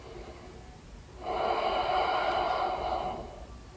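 A man's single faint, drawn-out breath lasting about two seconds and starting a little over a second in, as he breathes slowly in a held yoga stretch. Near silence around it.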